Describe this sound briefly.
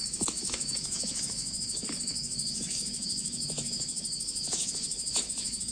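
Steady high-pitched insect chirping, with a few faint clicks scattered through it.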